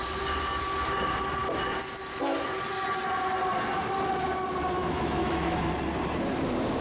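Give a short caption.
Freight train approaching and passing at speed.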